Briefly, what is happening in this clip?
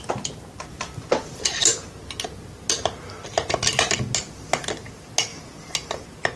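Irregular small clicks, taps and short rattles of a hand tool and metal parts being handled while a chainsaw cylinder is fitted and fastened to its crankcase.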